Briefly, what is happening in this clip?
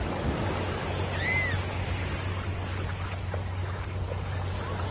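Small surf breaking and washing up a sandy beach, a steady unbroken rush of water.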